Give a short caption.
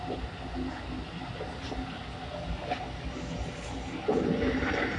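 Keikyu 1000-series electric train running, heard from inside the car: a steady rumble of wheels on rails broken by irregular knocks and clicks from the track.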